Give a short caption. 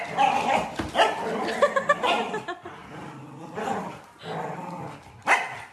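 Two dogs, a large black dog and a corgi, growling and barking while playing tug-of-war over a toy.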